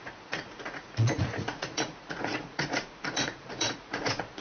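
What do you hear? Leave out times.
Irregular metallic clicks and ticks as the plated metal drive wheel of a cheap direct-entry combination safe lock is turned by hand, unscrewing it off its threaded spindle.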